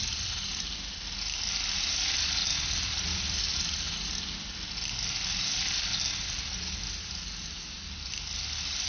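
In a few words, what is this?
hiss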